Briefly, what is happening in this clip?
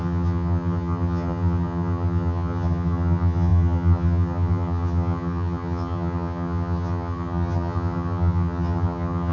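Computer mouse clicking.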